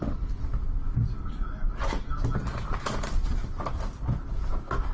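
Plastic shrink wrap being torn and crinkled off a sealed box of football cards, with a few knocks from the cardboard box being handled. It is a run of sharp crackles, loudest about three and a half seconds in.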